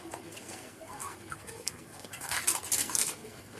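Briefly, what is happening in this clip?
Pani puri being eaten fast.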